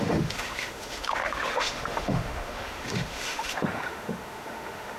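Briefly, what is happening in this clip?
A wooden canoe paddle dipping and pulling through river water close by.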